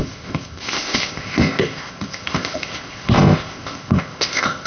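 A few short knocks and clunks as a plastic gas can is handled at a portable generator's fuel filler, the loudest about three seconds in.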